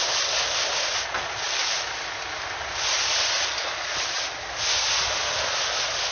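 Wind buffeting the microphone in gusts, a rushing hiss that swells and drops every second or two, over the faint low rumble of the truck.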